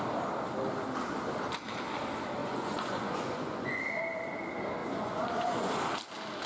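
Ice hockey rink game sound: a steady din of skates scraping the ice and distant crowd voices, with a few sharp knocks of stick and puck. A brief high held tone sounds about halfway through.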